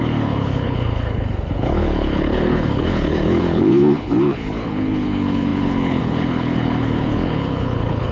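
2018 Yamaha YZ450F's single-cylinder four-stroke engine running steadily, with two quick blips in revs about four seconds in.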